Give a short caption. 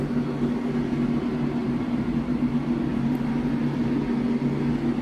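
Bathroom ceiling exhaust fan running with a steady hum and a faint hiss, heard in a small tiled room.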